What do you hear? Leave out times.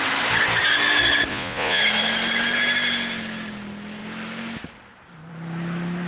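Ford Focus RS500's turbocharged five-cylinder engine driven hard through tarmac bends, its note rising and falling with the throttle and dropping sharply as the car passes close.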